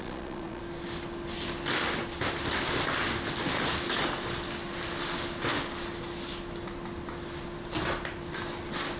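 Hollow plastic ball-pit balls clattering and knocking together as a toddler moves among them in a pop-up play tent: a cluster of clicks about one and a half seconds in, then single knocks now and then, over a faint steady hum.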